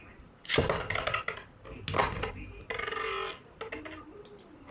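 Metal Beyblade spinning tops (Aries and Wolf) clattering and clashing against each other and the plastic stadium: a loud burst of rapid clicks about half a second in, another sharp hit midway, then lighter scattered clinks as they spin on.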